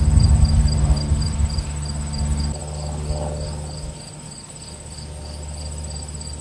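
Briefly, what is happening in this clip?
Crickets chirring steadily: one high continuous trill and a lower, evenly pulsing one.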